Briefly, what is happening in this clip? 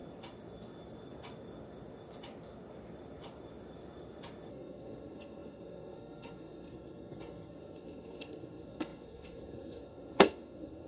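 Crickets chirring at night.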